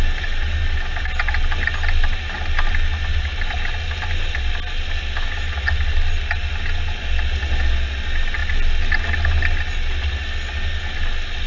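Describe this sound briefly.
Jarcrac Dual rubber-tracked forwarder driving loaded with pulpwood: a steady low engine drone, with scattered light clicks and rattles from the machine and its load.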